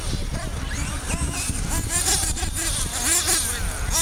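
Small nitro engines of radio-controlled off-road buggies buzzing, revving up and down again and again as the cars race round the track, over a heavy rumble of wind on the microphone.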